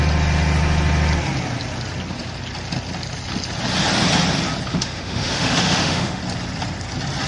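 Diesel engine of a hooklift truck running at raised revs to drive the tipping hydraulics, a steady drone that drops away about a second in. Then rock and gravel slide out of the tilted container onto the pile, with two louder spells of rumbling and hissing.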